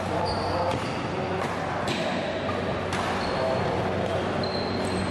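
Badminton rally: racket strikes on the shuttlecock as sharp cracks every half second to a second, the sharpest near the end, with short high squeaks of shoes on the court floor.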